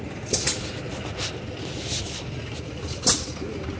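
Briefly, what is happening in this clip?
Old machinery running: a steady low drone with a few short, sharp noises breaking over it.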